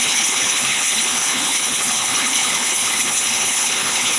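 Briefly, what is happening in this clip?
Sawmill band saw running steadily without cutting while a mahogany log is set on its carriage, a dense steady machine drone with a high hiss.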